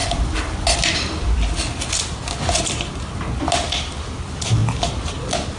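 Thin PET plastic bottle pieces handled and pressed together, giving scattered crinkles and sharp clicks about once a second.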